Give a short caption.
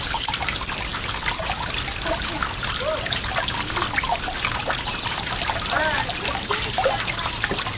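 Small creek trickling over rocks: a steady wash of running water with many little bubbling blips.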